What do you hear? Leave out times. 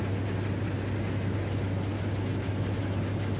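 John Deere 55H combine harvester running under load while it cuts wheat: a steady, loud machine drone with a strong low hum.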